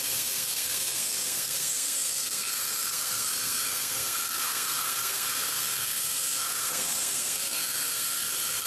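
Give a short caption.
Tormach 1100M CNC mill drilling holes in a small hub, its mist coolant spraying onto the drill with a steady hiss.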